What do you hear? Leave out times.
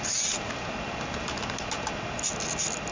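SqueezeBlock haptic device, a small motor driving a rack-and-pinion gear inside an aluminium case, buzzing in short bursts as it is squeezed again and again.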